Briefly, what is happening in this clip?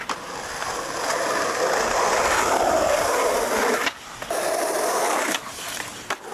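Skateboard wheels rolling on asphalt, swelling and fading, with a few sharp clacks of the board hitting the ground. The sound changes abruptly a few times between clips.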